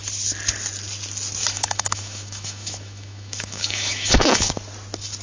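Hands fiddling with a small tin and its clear plastic sail: a quick run of small clicks and rustles, then one loud bump about four seconds in.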